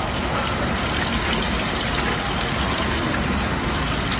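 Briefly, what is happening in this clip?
Heavy rain falling steadily on a paved outdoor plaza, an even hiss and patter, with a low rumble underneath.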